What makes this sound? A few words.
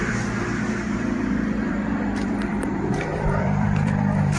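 engine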